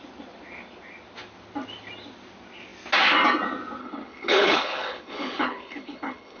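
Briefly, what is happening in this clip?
A bench presser breathing hard and grunting through heavy reps: sharp exhales and strained grunts.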